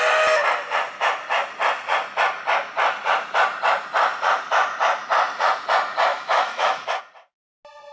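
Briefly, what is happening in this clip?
Steam locomotive sound from a model steam engine: a steam whistle in a few short toots.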